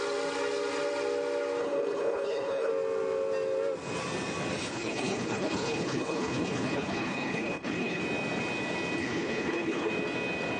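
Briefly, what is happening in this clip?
Santa Fe 3751's steam chime whistle blowing four blasts.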